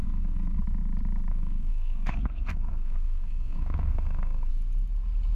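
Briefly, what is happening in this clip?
Steady low rumble of a small skiff on choppy water.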